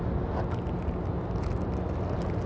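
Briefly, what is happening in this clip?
Steady low rumble of outdoor street noise.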